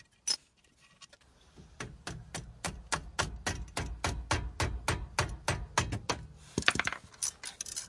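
Mallet tapping rapidly on a ratchet and T55 Torx socket held on a brake caliper bolt, about five blows a second for some four seconds, to break the bolt loose. Near the end, rapid ratchet clicking as the bolt is turned.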